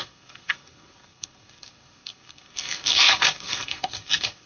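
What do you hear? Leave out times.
Hands handling and prying at a plastic router part. A few small clicks come first.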